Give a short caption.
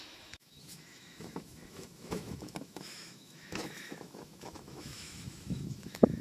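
Plastic Husky 510 roof box being handled and shut: quiet rubbing and fumbling.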